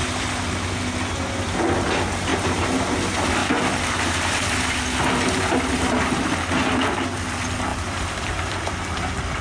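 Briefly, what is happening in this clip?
Komatsu PC200 excavator's diesel engine running steadily while its bucket digs into a pile of interlocked large and small rocks. Irregular sharp knocks and stone clatter come as the bucket strikes and drags the rock.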